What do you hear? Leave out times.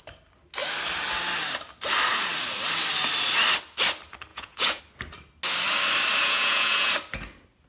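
Cordless drill-driver driving bolts into a furniture frame.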